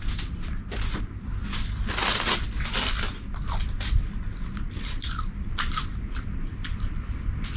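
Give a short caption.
Close-up eating sounds of a mukbang: chewing, biting and crunching of rice and king fish masala curry, with many irregular sharp mouth clicks and smacks over a steady low hum.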